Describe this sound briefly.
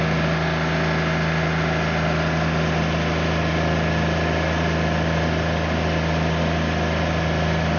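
Portable band sawmill's engine running steadily.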